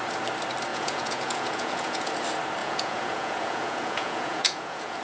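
Screwdriver driving a screw into the cover of a plastic mains plug, giving a scatter of small clicks and ticks with one sharper click about four and a half seconds in, over a steady faint room hum.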